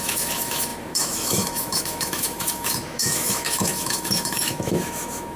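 A small wire whisk stirring dry cake mix (flour, sugar, baking soda, salt) in a stainless steel mixing bowl: a steady scratchy swishing, with a few sharper clinks as the wires hit the metal sides of the bowl.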